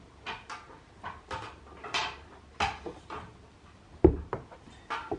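A person climbing a ladder: a string of irregular knocks, creaks and steps on the rungs, with one heavy thump about three and a half seconds in.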